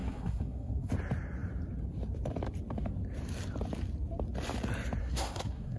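Footsteps crunching in snow, a run of irregular steps as people climb a slippery slope.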